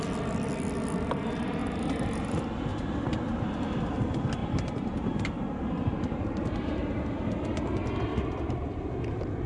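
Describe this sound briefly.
Jet aircraft passing overhead: a steady rushing noise that slowly grows louder, with a hollow phasing sound that slowly sweeps in pitch.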